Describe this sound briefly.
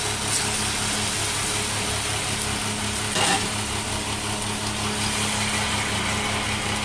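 Hot vegetable oil sizzling and bubbling steadily as a dollop of batter deep-fries in a kadai, over a steady low hum.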